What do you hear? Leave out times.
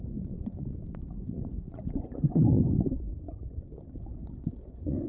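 Water noise picked up underwater.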